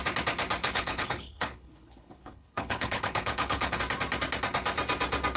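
Rapid, even tapping on a wooden block held over a marble border strip, about nine knocks a second, bedding the strip level into its cement mortar. The tapping stops for about a second near one and a half seconds in, then picks up again.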